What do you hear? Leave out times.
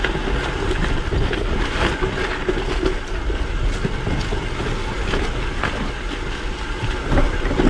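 Gravel bike rolling over an unpaved trail on wide 650×47c WTB Byway tyres, with frequent small clicks and knocks from the bike and wind on the microphone.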